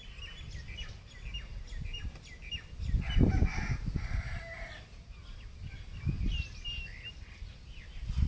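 Many short, high bird chirps throughout, with a rooster crowing once for about a second and a half, about two and a half seconds in. Low rumbling underneath, loudest as the crow begins.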